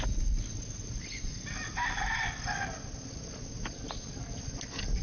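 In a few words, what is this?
rooster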